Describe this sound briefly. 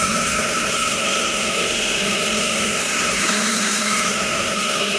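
Electric motor and rotor of a radio-controlled scale Agusta A109 helicopter spinning up from rest.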